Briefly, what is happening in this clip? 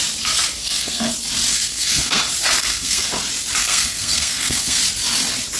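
Small foam paint roller rolling white paint onto a wooden mirror frame: faint, soft swishing strokes in a loose rhythm.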